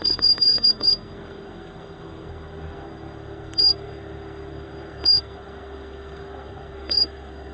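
Key-press beeps from the Cat PM622 cold planer's grade-control display as its side buttons are pressed to scroll the menus. A quick run of about seven high-pitched beeps comes in the first second, then three single beeps a second or two apart, over a steady low hum.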